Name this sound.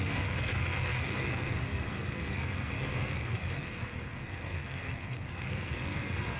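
motorcycle engine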